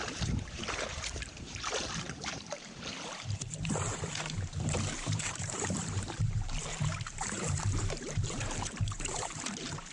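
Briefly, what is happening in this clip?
Sea kayak being paddled through choppy water: irregular paddle strokes splashing and water slapping the hull.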